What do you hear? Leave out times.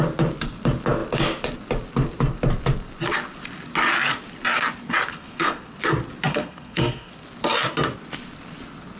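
Metal spoon stirring thick oatmeal in a cast iron skillet, scraping and clinking against the pan in quick, irregular strokes.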